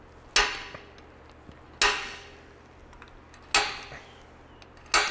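Spring-loaded automatic center punch snapping against an aluminum roof-rack plate four times, about a second and a half apart, each a sharp metallic click with a short ring, dimpling the spots for the light pod's screw holes.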